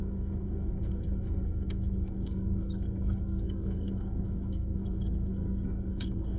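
Chewing and small wet mouth clicks from someone eating a chili cheese dog, with one sharper click near the end. A steady low hum runs underneath inside the car cabin.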